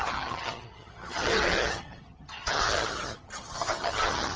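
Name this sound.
concrete screed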